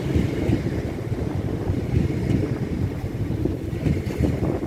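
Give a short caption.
Strong gusting wind off the sea buffeting the microphone: a loud, low rumble that swells and dips with the gusts.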